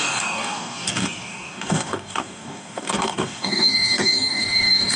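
A driver getting out of a car: a short whir, then several clicks and knocks from the seatbelt, door latch and door. About three and a half seconds in, the car's steady high warning beep sounds for about a second and a half and then cuts off.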